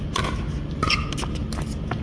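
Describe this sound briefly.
Pickleball rally.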